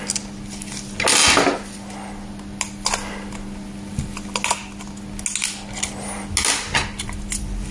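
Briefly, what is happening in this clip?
Irregular small clicks, taps and a few short scrapes of hand tools and smartphone parts being worked during a screen replacement, over a steady electrical hum.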